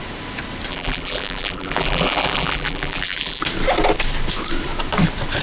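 Paper and card being handled: rustling and light taps and clicks, with a longer rubbing, sliding rustle about two seconds in.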